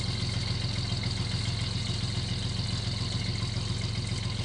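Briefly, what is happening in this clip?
Fishing boat's engine running steadily as the hydraulic net reel winds a net aboard.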